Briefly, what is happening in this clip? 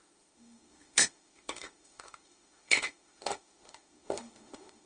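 Crunchy eating of baked clay pot pieces coated in white khadi chalk: about a dozen sharp cracks as pieces are bitten and snapped, scattered irregularly, with quieter chewing between them.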